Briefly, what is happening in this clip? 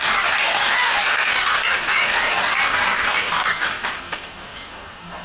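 Crowd applauding: many hands clapping.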